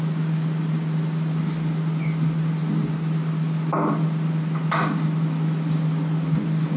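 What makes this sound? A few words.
kitchen knocks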